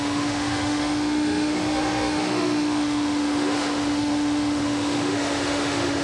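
Modified mud truck's engine held at high, steady revs: one strong unchanging note with a rough noise over it.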